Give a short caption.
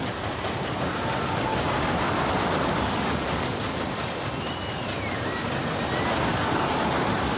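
Ring of Fire fairground ride's train of cars running on its vertical loop track.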